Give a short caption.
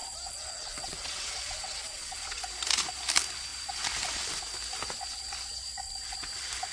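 Water trickling and sloshing.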